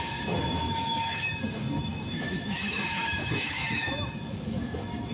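Rajdhani Express passenger coaches rolling slowly into a station platform, the wheels squealing with several steady high tones over the running rumble as the train brakes to a stop.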